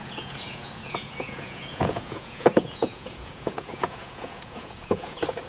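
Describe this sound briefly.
Plastic battery box cover being set over a car battery and pressed into place: scattered light plastic clicks and knocks.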